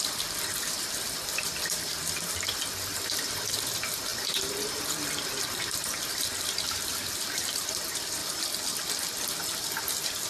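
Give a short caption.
Kitchen faucet running a thin stream into a sink: a steady splashing trickle peppered with small droplet ticks.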